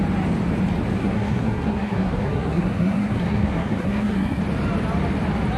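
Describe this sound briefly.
Busy city street ambience: steady crowd chatter and traffic noise.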